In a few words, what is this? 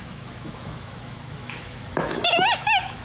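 monkey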